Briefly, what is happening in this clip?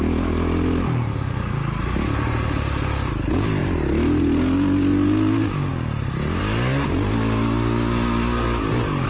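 Dirt bike engine revving up and dropping off over and over as the rider opens and closes the throttle and shifts while riding a motocross track.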